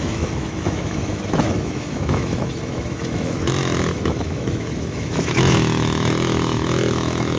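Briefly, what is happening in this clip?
WSK motorcycle's two-stroke single-cylinder engine running as it is ridden over a rough dirt track.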